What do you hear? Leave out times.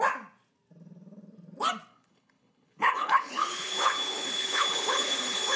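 A chihuahua and a miniature dachshund yapping at a handheld Dustbuster vacuum in rapid runs of barks with short pauses.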